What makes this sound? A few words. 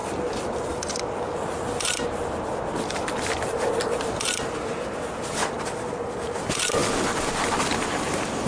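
camera shutter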